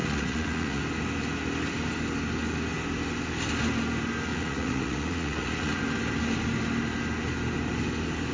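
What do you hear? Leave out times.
ODB LCT650 trailer leaf vacuum running steadily, its engine droning under a constant rush of air as raked leaves are drawn into the intake hose. A few brief faint ticks sound over it.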